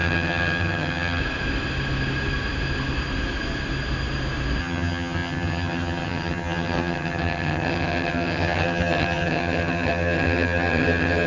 Beitou, Taipei City - MRT
Inside the MRT, from Fuxinggang Station to Qiyan Station, Sony PCM D50 + Soundman OKM II